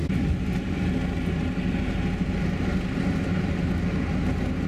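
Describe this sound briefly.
Car road noise heard from inside the cabin while driving at speed: a steady engine hum with tyre and road rumble.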